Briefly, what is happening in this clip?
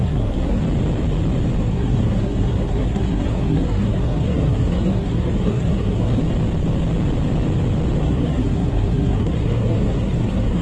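Cabin noise inside an Airbus A319 airliner descending on approach to land: the jet engines and the airflow over the fuselage make a constant low rumble and rush that holds level throughout, with a faint thin steady tone over it.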